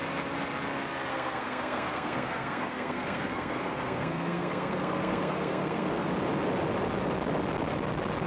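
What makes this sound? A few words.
aircraft engine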